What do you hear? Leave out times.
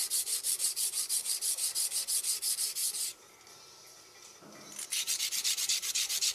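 A small hand-held whetstone scraping in rapid back-and-forth strokes over the rusted steel of a Japanese Yanagiba blade, rubbing off the rust.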